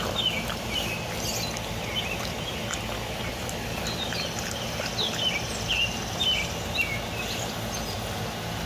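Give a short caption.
Steady low background hum with birds chirping in short bursts now and then.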